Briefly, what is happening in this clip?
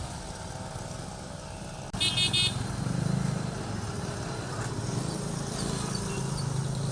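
Road traffic with lorry and motorcycle engines running steadily.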